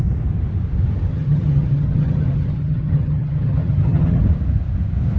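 Beehive Geyser erupting: the steady rushing hiss of its jet of water and steam shooting from the cone, with wind buffeting the microphone.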